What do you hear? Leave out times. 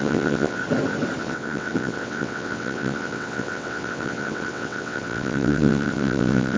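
Heavy rain falling steadily.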